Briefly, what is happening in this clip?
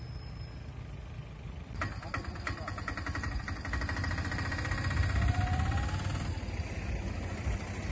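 Vehicle engines running at low speed.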